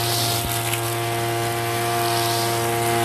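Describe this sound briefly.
Backpack brush cutter's small petrol engine running steadily at cutting speed.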